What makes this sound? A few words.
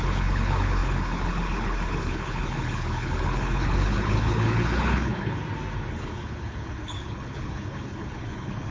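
forklift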